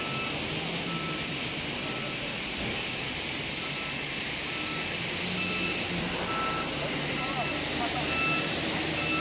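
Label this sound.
reversing vehicle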